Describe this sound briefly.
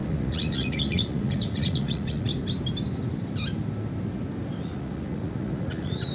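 Male red siskin singing in bursts of fast twittering trills and chirps.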